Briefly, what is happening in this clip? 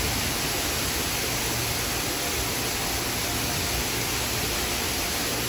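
Automatic car wash tunnel running: a steady rush of spraying water and spinning cloth brushes.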